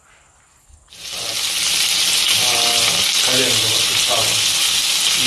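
Patties frying in hot oil in a pan: a steady sizzle that fades in about a second in and then holds.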